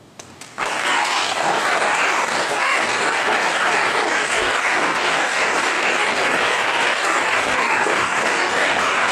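Audience applauding: a few scattered claps, then full, steady applause from about half a second in, dying away near the end.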